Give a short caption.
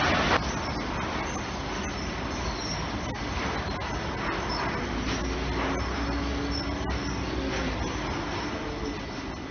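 Boards clattering and knocking as they drop through a sawmill's board-sorting machine into its bins.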